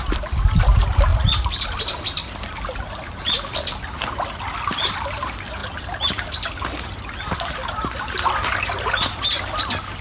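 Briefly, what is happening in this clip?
Small birds calling, with repeated groups of short, high chirps throughout, over the faint running of water in a channel.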